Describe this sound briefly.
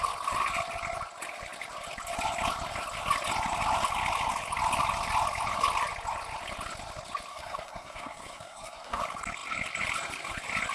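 Insert face mill on a metal planer mill cutting a continuous bevel along a long metal bar.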